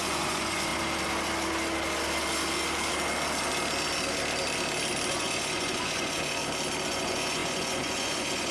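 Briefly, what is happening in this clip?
Engine of a ride-on miniature diesel-style locomotive running, heard close up as a loud, steady drone.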